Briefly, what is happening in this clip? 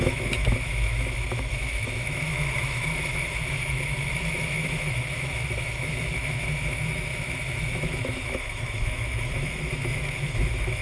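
Drift trike rolling fast down an asphalt road: a steady rumble of its wheels on the road surface mixed with wind noise.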